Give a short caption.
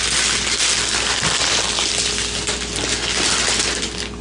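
Small plastic bags of diamond painting drills crinkling and rustling as they are handled and gathered up.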